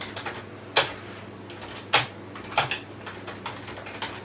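Typing on a computer keyboard: a run of light key clicks with four louder key strikes at uneven intervals.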